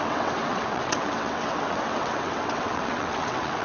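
Steady outdoor background rush, even and unbroken, with a single small click about a second in.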